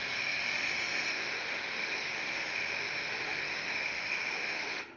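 Aerosol can of plastic bumper paint spraying a steady hiss as the second coat goes onto a plastic grille; the spray stops abruptly near the end.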